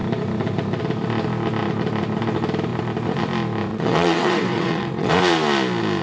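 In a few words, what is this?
motorcycle engine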